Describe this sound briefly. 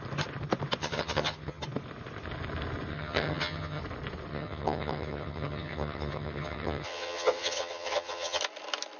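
Broth bubbling at the boil in a thin aluminium pot on a gas burner, with a steady crackle of bubbles.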